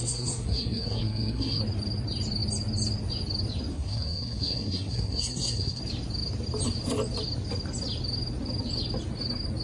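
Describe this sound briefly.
Insects chirping in a steady, high, evenly pulsing chorus over a low background rumble, with a few faint clicks.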